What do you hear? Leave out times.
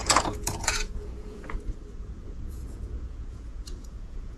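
Small metal tools and parts being handled during a phone repair.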